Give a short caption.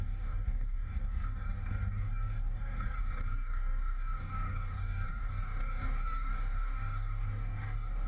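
Honda VFR800 V-TEC's V4 engine running under way, its note rising and falling several times with throttle and gear changes, over a steady low wind rumble.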